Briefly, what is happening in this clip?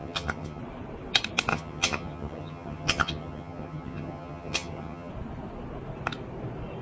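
A dozen or so faint, irregular plastic clicks from the buttons of an LED face mask's handheld remote being pressed to switch the light modes.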